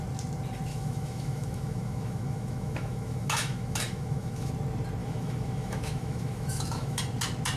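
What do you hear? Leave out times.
Diner ambience: a steady hum of kitchen equipment with a few sharp clinks of dishes and utensils.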